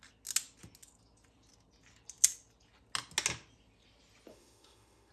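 Kitchen scissors snipping through crisp roast pork crackling: a few irregular sharp crunches, the loudest a little before the middle and a quick cluster just after, the crackle of well-crisped skin.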